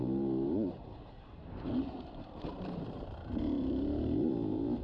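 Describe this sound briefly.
Beta Xtrainer two-stroke enduro motorcycle engine under hard riding, its pitch climbing and falling again and again as the throttle is opened and shut, with a few brief dips where it drops off.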